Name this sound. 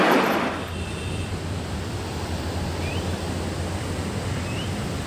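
diesel locomotive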